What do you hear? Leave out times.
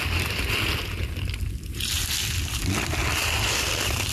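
A plastic sack rustling and crinkling as fertilizer granules are tossed out by hand onto the ground, in irregular rustles and patters.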